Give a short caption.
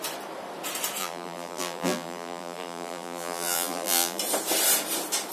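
A spoon stirring granulated sugar into water in a stainless steel saucepan, scraping and clinking against the pan: the sugar is being dissolved into a thin syrup. A few separate light knocks come first.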